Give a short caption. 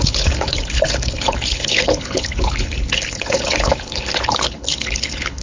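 Water pouring from a hose into a metal basin of raw chicken pieces, splashing and trickling as hands rub and rinse the meat, with a few sharper splashes now and then.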